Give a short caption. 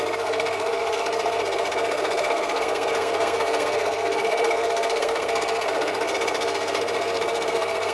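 Film projector running: a steady, fast mechanical clatter.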